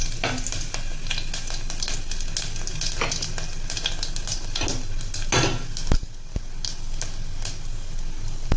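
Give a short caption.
Whole spices (cumin seeds, bay leaves, cinnamon stick, dried red chillies) crackling in hot mustard oil in a stainless steel pressure cooker.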